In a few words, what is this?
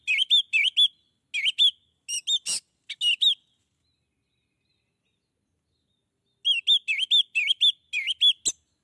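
thrush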